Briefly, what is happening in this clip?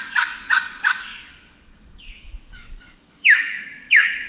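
Lyrebird singing a varied, changing sequence of phrases.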